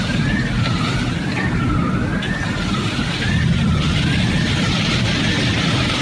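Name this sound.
rain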